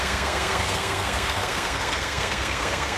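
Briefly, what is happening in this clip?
Pumped water pouring steadily from a large PVC discharge pipe and splashing into a tank of water, with an even rushing and splashing. The flow comes from a five-horsepower submerged pump running on test.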